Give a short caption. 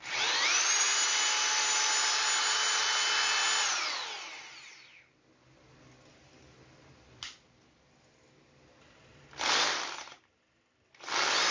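Bosch GBH 2-28 DFV rotary hammer's motor run in short bursts: a few quick trigger blips.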